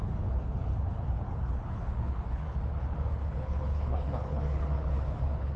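Steady low rumble of wind buffeting the camera's microphone, with handling noise from the camera being carried while walking.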